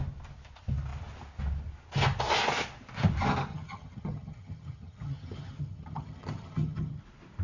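A sliding glass patio door being handled and stepped through: scrapes, knocks and rattles of the door with heavy boot steps. The loudest is a longer scrape about two seconds in.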